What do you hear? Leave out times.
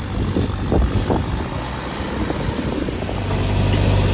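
Tractor engine running steadily at a distance while pulling a round baler.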